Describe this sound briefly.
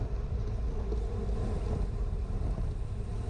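Wind rushing over a GoPro's microphone on a racing bicycle at speed: a loud, steady low rumble with a few faint ticks.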